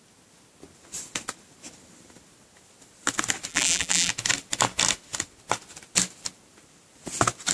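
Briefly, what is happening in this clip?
Plastic clicks, taps and scrapes of discs being handled in an open Blu-ray case: the Blu-ray disc is set back onto its hub and the DVD is pressed off its hub. The clicks are irregular.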